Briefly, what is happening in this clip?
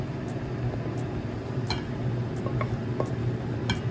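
Stainless steel wok knocking against a ceramic plate as a stir-fry is tipped out: three or four sharp clinks.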